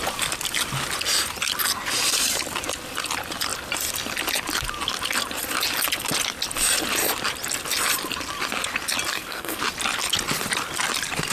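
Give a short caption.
Several people eating stir-fried noodles with chopsticks: chewing and slurping, with many irregular small clicks.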